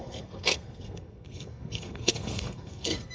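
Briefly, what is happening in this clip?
Handheld metal-detector pinpointer probed into the soil of a dig hole, giving a few knocks and scrapes against the earth.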